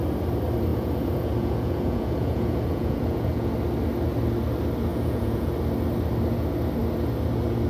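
Truck engine idling: a steady low drone that does not change.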